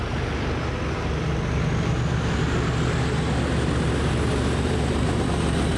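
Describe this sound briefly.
A Class 97/3 diesel locomotive, a rebuilt Class 37 with an English Electric V12 engine, running through on a train of hopper wagons.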